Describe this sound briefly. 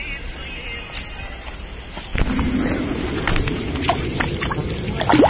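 Water splashing as a catfish is scooped into a mesh landing net.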